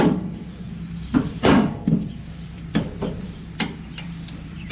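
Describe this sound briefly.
Irregular metallic clanks and knocks, about eight of them, from hand work on the knotter mechanism of an Oliver 60 twine baler, over a steady low hum.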